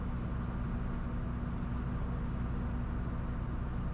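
Vehicle engine and road noise while driving at a steady pace: a steady low drone with no changes.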